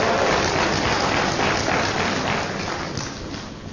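Congregation applauding, the clapping fading out over the last second.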